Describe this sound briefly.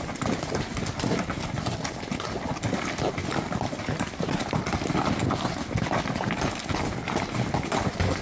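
Horses walking in single file on a loose, rocky trail: an irregular, continuous clip-clop of hooves knocking and scraping on stones, with the rider's own horse closest.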